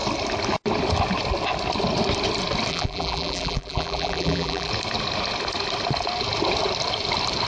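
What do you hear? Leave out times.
Underwater audio from a camera held beneath the sea surface: a steady, muffled rush and gurgle of moving water, with many scattered clicks and pops.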